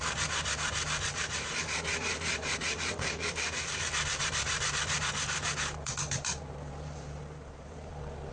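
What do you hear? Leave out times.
A wooden popsicle stick rubbed back and forth on sandpaper glued to a wooden block, sanding its edge smooth, in rapid, even rasping strokes.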